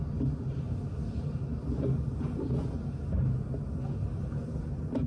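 Someone handling gear close by: about four dull knocks and bumps spread through, with light rustling, over a steady low rumble.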